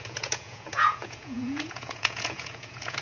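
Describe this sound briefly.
Thin plastic carry-out bag rustling and crinkling as it is handled and emptied.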